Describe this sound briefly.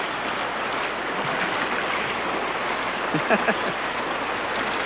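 Fast, riffly river water rushing in a steady wash.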